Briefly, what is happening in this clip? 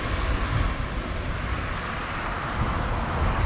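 Wind and road noise on a moving bicycle's camera microphone, a steady rushing rumble, with passing car traffic.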